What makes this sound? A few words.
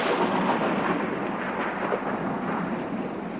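noise crash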